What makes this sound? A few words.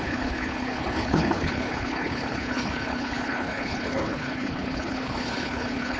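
garbage truck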